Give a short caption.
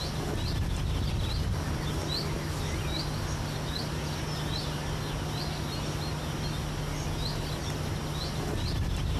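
Open-air countryside ambience: many short, high chirps repeat through a faint steady hiss and a low steady hum.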